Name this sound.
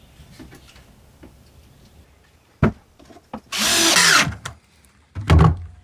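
drill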